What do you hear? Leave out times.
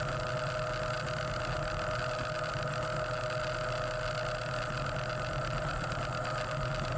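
Electric Eel Model C drain-cleaning machine running steadily, its motor spinning the snake cable fed into the drain.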